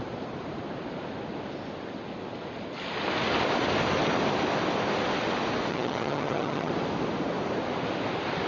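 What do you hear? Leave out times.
Small ocean waves breaking and washing up a sandy beach.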